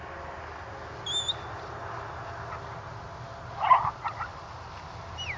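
Animal calls in a pasture: a short warbling chirp about a second in, one brief loud call a little past halfway, and a dipping chirp near the end.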